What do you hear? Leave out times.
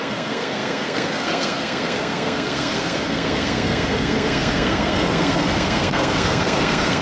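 Class 52 'Western' diesel-hydraulic locomotive, with twin Maybach V12 diesel engines, running as it approaches.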